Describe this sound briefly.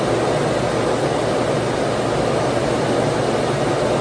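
Steady rushing hum of an indoor shooting range's ventilation fans, even and unbroken.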